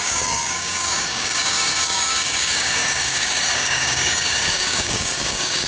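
Electric angle grinders with abrasive cut-off discs cutting through steel channel beams: a loud, steady grinding of disc on metal.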